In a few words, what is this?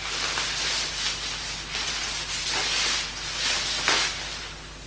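fire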